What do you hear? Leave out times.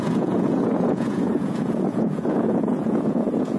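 Riding noise from a vehicle moving along a road.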